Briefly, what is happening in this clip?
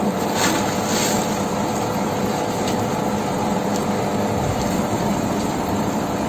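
Steady aquarium aeration: the air pump hums and the air stone bubbles.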